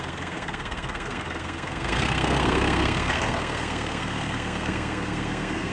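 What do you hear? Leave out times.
New Holland 640S tractor's diesel engine running steadily.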